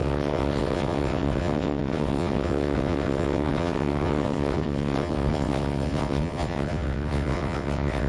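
A train rolling steadily along its track, a continuous rumble with a few light clicks about five and a half seconds in.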